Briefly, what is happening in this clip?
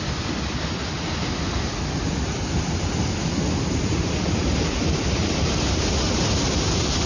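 Waterfall in strong flow.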